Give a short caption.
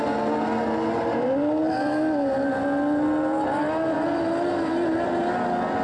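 A field of dwarf race cars with motorcycle engines racing on a dirt oval. Several engines run at once, each rising and falling in pitch as the cars lap.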